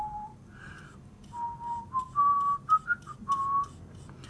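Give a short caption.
A man whistling a tune as he works: a string of short notes stepping up and down.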